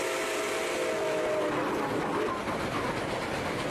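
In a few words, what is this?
steam locomotive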